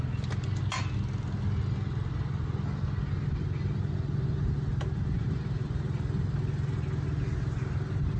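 A steady low rumble, with a few sharp light metallic clicks from hand tools and bolts on the throttle body as it is bolted to the intake manifold. The clearest click comes about a second in.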